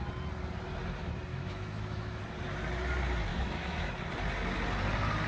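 UK level crossing warning alarm cutting off just after the start as the barriers lift, then a steady hum for about three seconds while they rise. Waiting road vehicles idle throughout, and traffic noise grows from about halfway as they start to move off over the crossing.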